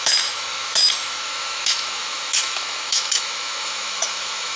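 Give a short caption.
Ball-peen hammer forging hot steel on a round steel block anvil.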